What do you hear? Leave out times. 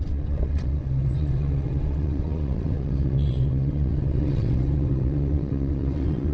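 Steady low drone of a car driving in city traffic, heard from inside the moving car.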